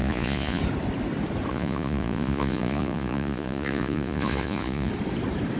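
Wind rumbling on the phone's microphone, with a few faint splashes of shallow water now and then.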